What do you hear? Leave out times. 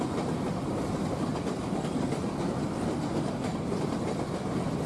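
Covered hopper cars of a freight train rolling across a steel plate-girder railway bridge: a steady rumble of steel wheels on rail with continuous clatter, unbroken and even in level.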